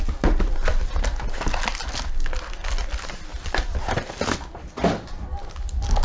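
Foil trading-card pack wrappers crinkling and tearing as packs are ripped open and handled, with many irregular sharp crackles.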